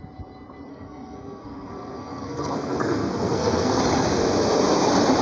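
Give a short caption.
NS VIRM double-deck electric multiple unit passing close by at speed.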